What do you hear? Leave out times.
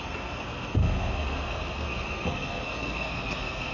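Class 707 electric multiple unit approaching on the track.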